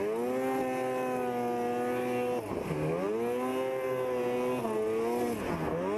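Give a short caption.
Snowmobile engine running at high revs under throttle.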